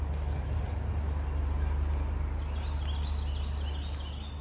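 Steady outdoor ambience: a low rumble with a faint, high, steady insect drone over it, and a brief scratchy high chatter about three seconds in.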